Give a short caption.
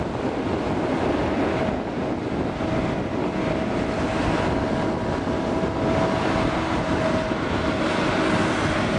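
Madill 2250 tracked logging machine running steadily as it works: a continuous diesel engine drone with a steady high whine on top.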